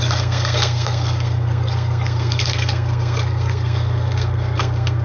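Bubble wrap rustling faintly as it is handled, then cut with scissors, with a sharp snip near the end, over a steady low hum.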